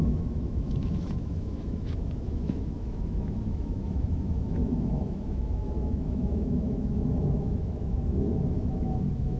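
Wind buffeting the microphone, a steady low rumble that swells and eases. Over it a faint distant whine drops slowly in pitch.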